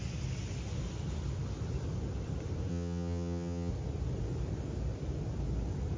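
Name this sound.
fountain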